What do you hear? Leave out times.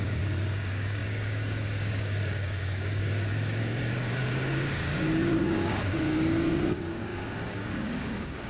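BMW GS motorcycle engine running at steady road speed under wind noise.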